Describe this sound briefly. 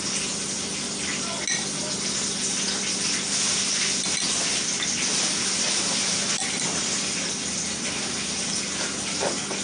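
Scattered clinks and taps of a hand and utensil against a glass bowl of potatoes and string beans.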